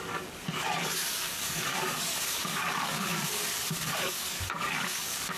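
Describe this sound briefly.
Finely chopped tomatoes sizzling as they go into hot oil and fried masala paste in a large metal pot, stirred with a flat metal ladle that scrapes and knocks against the pot in irregular strokes.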